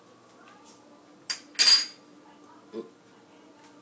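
A metal spoon clinking against kitchen dishes: a sharp click about a second in, a louder, ringing clatter just after, and a softer knock near the end.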